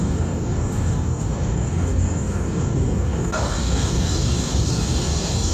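Outdoor park ambience: a low steady rumble under a thin, steady high insect tone. A few faint short chirps come about three and a half seconds in.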